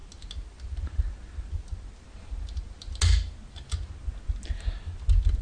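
Lock pick and tension wrench clicking and scraping over the pins inside a clear acrylic practice padlock as the pick is worked in and out of the keyway: scattered light clicks, with one sharp, loud click about three seconds in.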